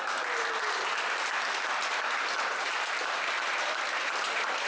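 A small crowd applauding, steady clapping throughout.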